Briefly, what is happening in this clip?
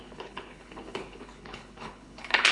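Irregular clicks, rattles and metal clinks of an 8 mm nut driver unscrewing screws from the plastic threads of a lawnmower's battery cover, with loose screws clinking on a steel tray.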